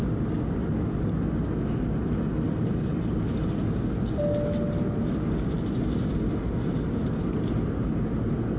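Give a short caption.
Steady cabin noise of an Airbus A380-800 in its climb after takeoff: its four Rolls-Royce Trent 900 engines and rushing air, heard from inside the passenger cabin.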